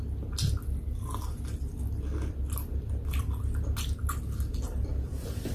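A person chewing a mouthful of food, with wet mouth clicks and smacks at irregular intervals over a steady low hum.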